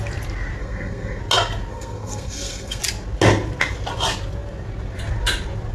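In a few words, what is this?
kitchen utensils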